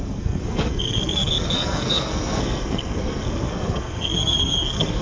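Airflow buffeting the onboard camera's microphone on a Phase 6 RC slope-soaring glider in flight, a steady rush of wind noise. A thin high whistle wavers and comes and goes over it.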